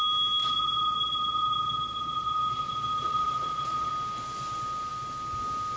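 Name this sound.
bell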